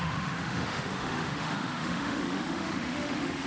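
Motocross bike engines running on the track, a dense, steady engine noise with one rising rev briefly near the start.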